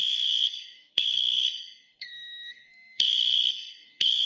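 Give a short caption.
Fire alarm horns sounding an agent (suppression-discharge) alarm, set off from a halon release pull station. Short, high-pitched blasts come in groups of three with a pause between groups, the temporal-three evacuation pattern.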